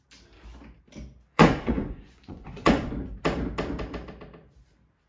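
Clothes hangers and built-in wardrobe doors knocking and clattering as clothes are hung on the wardrobe rail. The loudest knock comes about a second in, with two more over the next two seconds and lighter clacks between.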